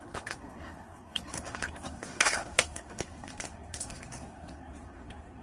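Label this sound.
cookware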